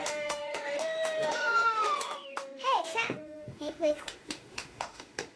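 A small group clapping by hand, thick at first and thinning out over the last couple of seconds, with voices over it.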